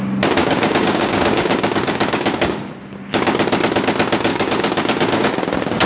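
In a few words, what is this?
autocannon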